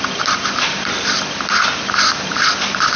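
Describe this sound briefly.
Enlarger lens being screwed by hand into a metal helicoid focusing ring.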